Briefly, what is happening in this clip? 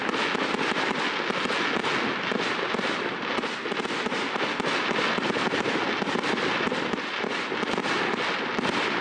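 Aerial firework shells bursting one after another at irregular intervals.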